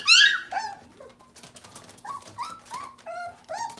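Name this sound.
puppy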